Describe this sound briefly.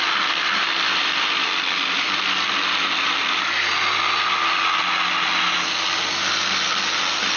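Handheld electric buffer with a polishing wheel running against a polished aluminum trailer rail: a steady motor whine under the scrub of the wheel on the metal.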